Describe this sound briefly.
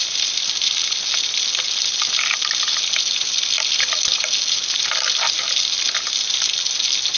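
Underwater ambience picked up by a submerged camera: a steady high hiss with scattered sharp clicks and crackles, a few of them louder.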